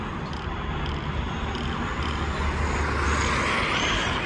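Custom RC car driving on sand, its motor whining and its tyres hissing through the sand, louder and hissier from about three seconds in as it comes close, with high whines that rise and fall.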